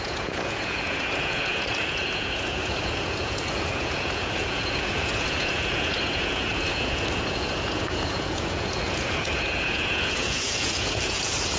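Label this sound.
night chorus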